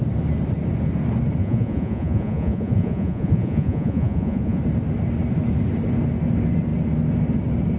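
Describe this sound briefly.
Steady running noise inside a Tokaido Shinkansen N700-series passenger car at speed: a constant low rumble from the wheels, rails and rushing air, with a faint steady high whine above it.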